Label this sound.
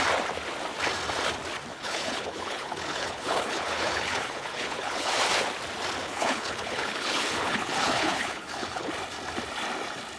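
boat hull water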